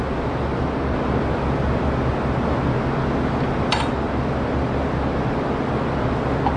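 A steady machine hum, with a sharp click about three and a half seconds in and a fainter click near the end.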